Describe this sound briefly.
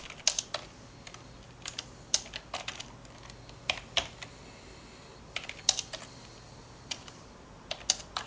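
Computer keyboard keystrokes, irregular sharp clicks singly and in small clusters, as a calculation is typed in.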